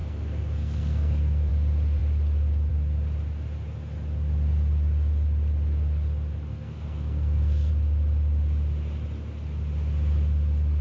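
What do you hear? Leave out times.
Boat engine running with a steady low drone close to the microphone, over wind and water noise.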